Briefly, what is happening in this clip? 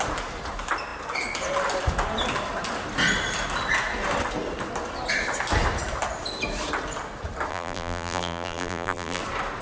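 Table tennis balls pinging on tables and clicking off bats from many tables at once in a sports hall, in an irregular patter of short, clear knocks, over a murmur of voices.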